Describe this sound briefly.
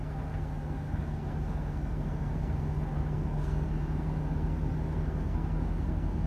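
Volvo FH 500 truck's 13-litre six-cylinder diesel engine running steadily, a low even hum with rumble underneath.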